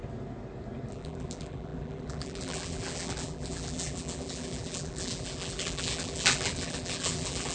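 Crinkling and rustling of a sheet of printed sticker labels being handled, starting about two and a half seconds in, with one louder crackle later on, over a steady low hum.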